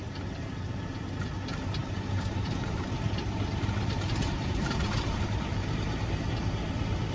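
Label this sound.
truck engine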